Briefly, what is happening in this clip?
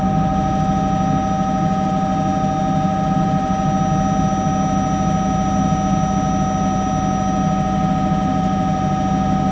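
Steady drone of a helicopter's turbine engine and rotor: several held whining tones over a low rumble, with a faint drift in the highest whine.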